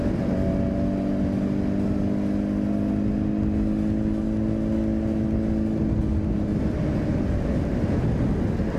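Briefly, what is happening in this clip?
Sport motorcycle engine cruising at a steady town speed.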